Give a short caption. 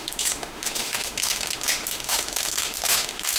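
A Toblerone bar being unwrapped close to the microphone: its cardboard box and foil wrapper crinkle and crackle in uneven bursts of sharp, dense crackles.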